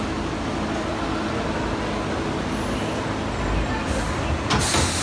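Roller coaster train rolling into its station with a steady rumble, then a short, sharp hiss near the end.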